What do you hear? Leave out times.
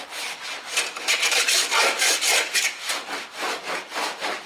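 Hand tool scraping across body filler (Bondo) on a car firewall, in rapid, uneven strokes.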